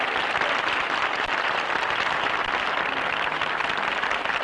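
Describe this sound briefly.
Large studio audience applauding steadily, many hands clapping together.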